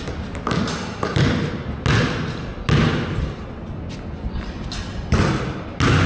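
Basketball being dribbled on a hard court, a run of thuds about two-thirds of a second apart, each echoing in a large hall under a metal roof. After a pause come two more thuds near the end, the last one the loudest, as the ball is shot at the hoop.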